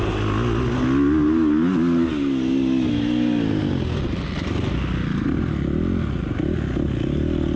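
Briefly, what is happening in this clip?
Dirt bike engine ridden hard, its pitch repeatedly climbing and dropping as the rider works the throttle and shifts gears.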